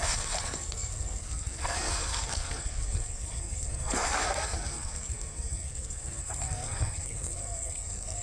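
Shallow canal water splashing and sloshing in three short bursts about two seconds apart as a person wades in among water lilies and aquatic weeds to pick the lilies.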